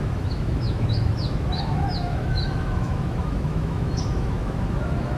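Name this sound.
rooster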